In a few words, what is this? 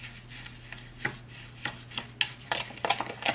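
spoon and bowl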